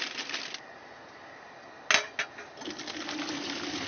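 Food poured from a plastic bag into a pot on a stove, rustling, cut off abruptly just under a second in. Two sharp clanks of metal cookware a little after two seconds in, then steaming hot water pouring steadily out of a saucepan into a metal colander.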